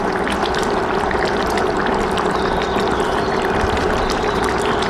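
Chicken korma gravy simmering in the pan: a steady bubbling with many small pops, over a faint steady hum.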